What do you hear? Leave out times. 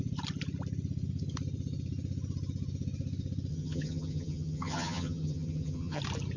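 A small engine running steadily at an even pitch.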